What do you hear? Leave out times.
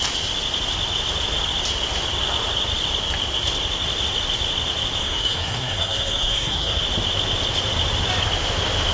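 Steady high-pitched buzzing of an insect chorus in the forest, with a few faint clicks.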